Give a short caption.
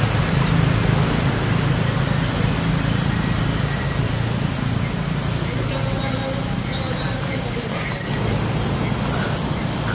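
Steady high-pitched insect chorus droning without a break.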